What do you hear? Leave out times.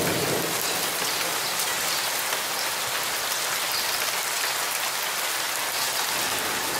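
Light rain falling, a faint steady patter of drops with small individual ticks on nearby surfaces.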